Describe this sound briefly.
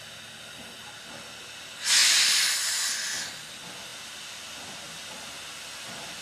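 Standing steam locomotive CN 7470, an 0-6-0 switcher, hissing steam.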